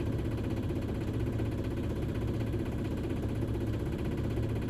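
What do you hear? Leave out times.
A Shipman 28 sailboat's engine running steadily while motoring, a constant low drone with a slight throb.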